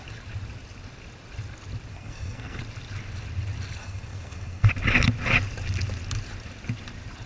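Sea kayak paddles dipping and splashing in the water over a steady low rumble of water against the hull. A louder flurry of splashes comes about four and a half seconds in.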